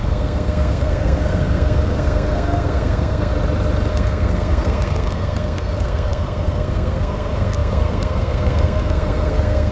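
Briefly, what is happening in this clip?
Range Rover Velar's 2.0-litre four-cylinder turbodiesel idling steadily, a continuous low rumble with a faint steady tone over it.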